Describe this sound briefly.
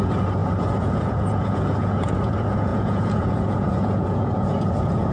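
Steady drone of a car's engine and tyres heard from inside the cabin while driving on a wet road.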